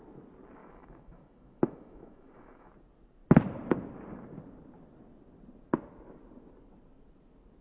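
Aerial fireworks bursting: six sharp bangs spaced a second or two apart, each trailing off in a rolling echo. The loudest is a quick double bang about three seconds in.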